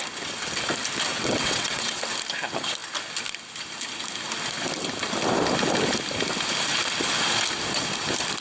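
Footsteps in sandals scuffing across wet pavement and then grass, with crackling handling noise, growing louder a little past the middle. A faint steady high insect drone runs underneath.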